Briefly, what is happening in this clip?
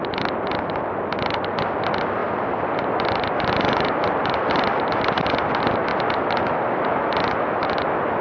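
An off-road vehicle driving on a rough dirt road, heard from a camera mounted on its bonnet. There is a steady noise of engine, tyres and wind, with dense, constant crackling and knocking as the vehicle jolts over the bumps.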